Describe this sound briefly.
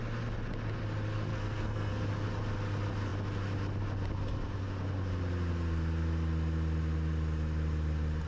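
Nissan Note Nismo S 1.6-litre four-cylinder running through its Nismo titanium muffler while driving, with steady tyre and road noise beneath.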